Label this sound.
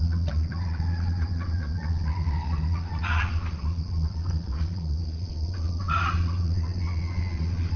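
chicken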